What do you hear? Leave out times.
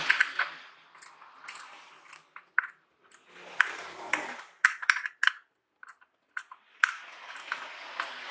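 Scattered small plastic clicks and rustling from gloved hands handling wiring and plastic parts behind a car headlight, with brief quiet gaps between bouts of handling.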